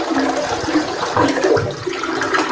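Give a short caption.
Ecoline toilet flushing.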